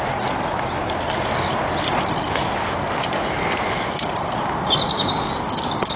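Footsteps on a grass lawn with light rustling and many small clicks, as cable and plastic fuse clips are carried across it, and birds chirping in the background.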